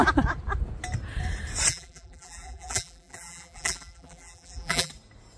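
Sharp metallic clanks, about one a second, from a hand stake driver pounding a pepper-plant stake into the ground.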